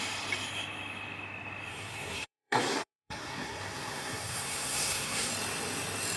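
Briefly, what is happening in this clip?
Wood lathe running with a steady low hum while a turning tool cuts the spinning wood.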